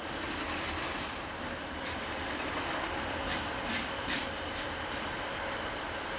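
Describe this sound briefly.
Class 37 diesel locomotive with an English Electric V12 engine, running light engine as it pulls away: a steady engine drone with its wheels clicking over rail joints several times.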